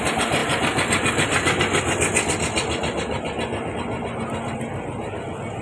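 Speedboat engine running at slow speed while the boat edges along a narrow channel, with a steady pulsing beat. About three and a half seconds in it grows duller and a little quieter as it eases off.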